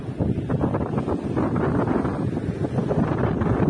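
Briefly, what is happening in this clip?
Strong wind buffeting the microphone over rough sea, with waves breaking against a seawall and surf washing onto a rocky shore.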